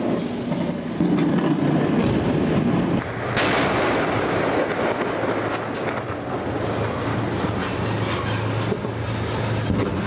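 Continuous rumble of a bombardment by artillery and tank fire, with a steady mechanical drone underneath and a sharp blast about three seconds in.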